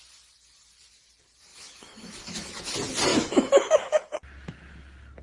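Plastic bag rustling as a cat paws and pushes its head into it, growing louder, then a person laughing loudly in quick peals about three and a half seconds in.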